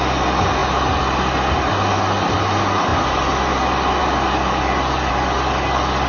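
Handheld hot-air blower running steadily: a loud, even rush of air.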